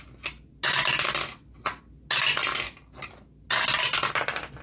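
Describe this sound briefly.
A ten-sided die clattering down through a dice tower and into its tray, dropped in again and again.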